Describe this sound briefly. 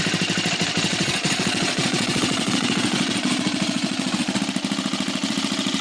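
A 2008 KTM 450 SX-F's single-cylinder four-stroke engine cold-starting.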